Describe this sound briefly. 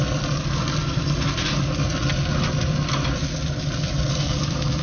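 Meat sizzling on the grates of a Pit Boss Lockhart pellet smoker over a steady low hum, with a few sharp clicks of metal tongs against the grates as the meat is lifted off.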